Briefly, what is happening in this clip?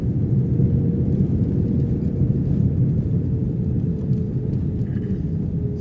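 Jet airliner rolling on the runway after landing, heard inside the cabin beside the wing engine: a steady deep rumble with a wavering engine tone.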